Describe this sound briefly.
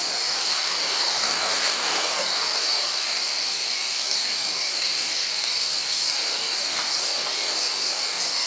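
Sea waves washing in among rocks.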